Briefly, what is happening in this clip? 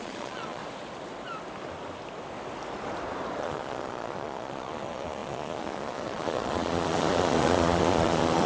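Sea surf washing in over rocks and shingle, a steady rush of water.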